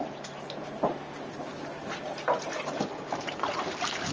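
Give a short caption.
Hands squeezing and kneading wet fishing bait paste in a plastic bucket.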